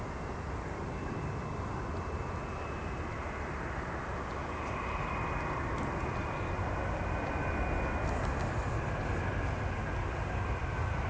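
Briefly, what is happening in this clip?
Airbus A320-214 airliner's CFM56 jet engines during touchdown and landing rollout.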